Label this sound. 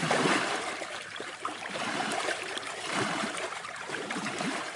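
surf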